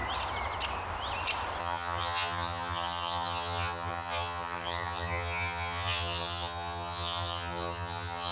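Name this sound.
woodpecker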